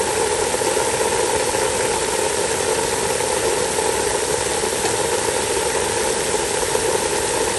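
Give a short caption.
Water spraying steadily onto charred bark mulch, with a constant mechanical hum under the hiss of the spray.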